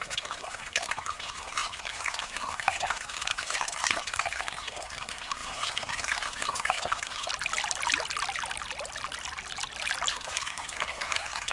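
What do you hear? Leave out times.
Water pouring and trickling steadily into water, a continuous splashing stream with many small spatters.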